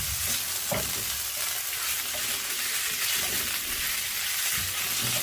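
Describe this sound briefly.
Chicken pieces in oil and tikka masala paste sizzling in a hot non-stick frying pan while a silicone spatula stirs and turns them, with a few soft knocks of the spatula against the pan.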